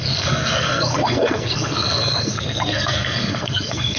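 Shallow muddy water sloshing and dripping as a snakehead caught on a set line is lifted and handled in it. Many small quick rising plinks of drops run through it.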